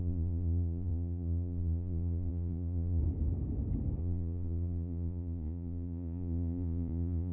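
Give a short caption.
Steady low rumble of jet engines and rushing air inside an airliner cabin during the descent to land.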